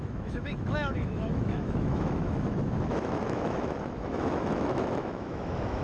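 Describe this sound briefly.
Loud wind buffeting the camera microphone during a parachute canopy descent.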